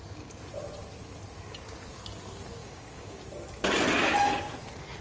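Rice-flour nacho chips frying in hot oil in a kadai, a faint steady sizzle. About three seconds in, a louder hiss rises for about a second and fades as the frying chips are handled.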